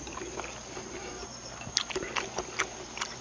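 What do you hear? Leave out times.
Close-up eating sounds: chewing and biting with frequent sharp clicks and smacks, over a steady faint high-pitched whine.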